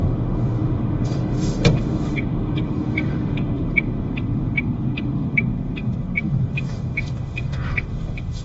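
Low road and engine rumble inside a moving Dacia Sandero Stepway's cabin. From about two seconds in, the turn-signal indicator ticks steadily, about two and a half ticks a second, as the car turns off the road. Everything fades out near the end.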